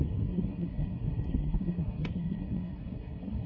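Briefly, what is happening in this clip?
Haier window air conditioner running, its fan blowing with a steady low rush.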